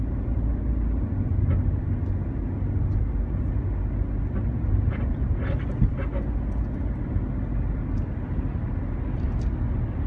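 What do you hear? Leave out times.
Car interior: a turn-signal indicator ticking steadily while the car idles at the lights.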